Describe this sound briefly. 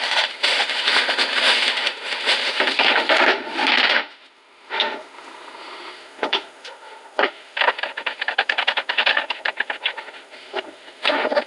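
Small wooden blocks and bench dogs being handled on a wooden workbench top: many sharp knocks, clicks and rattles.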